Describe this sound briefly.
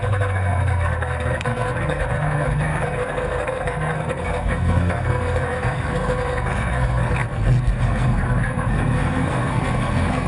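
In-car sound of a four-cylinder enduro race car's engine running hard under racing load. The revs sag and pick up again through the pack.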